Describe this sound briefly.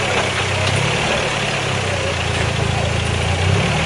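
Engine of a 4x4 SUV climbing a steep rock ledge.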